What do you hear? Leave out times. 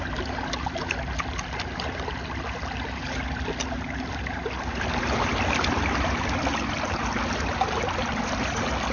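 Shallow floodwater running steadily over a low bank, a continuous rushing and trickling.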